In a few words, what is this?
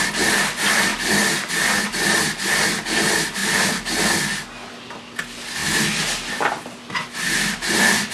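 rope rubbing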